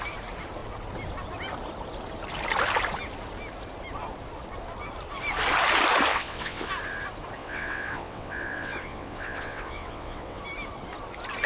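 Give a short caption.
Shoreline ambience.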